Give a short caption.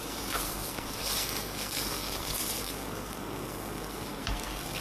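A spatula stirring and folding thick, fully cooked liquid-soap paste in a crock, giving soft, irregular squishy clicks.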